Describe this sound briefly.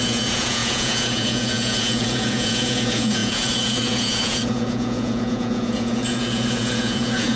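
Bandsaw running with a steady motor hum while its blade cuts through a thick wooden block.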